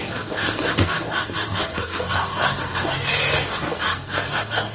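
A sharp click about a second in, then quick, rhythmic panting.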